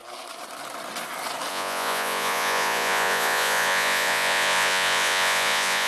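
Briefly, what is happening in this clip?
Toy electric trains running on their track.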